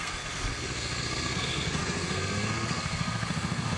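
Motorcycle engine running under way, with wind on the microphone. Its pitch rises as it accelerates about two seconds in, then it settles into a steady pulsing beat.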